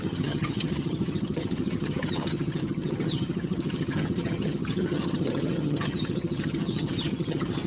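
A small engine running steadily with a rapid, even chug.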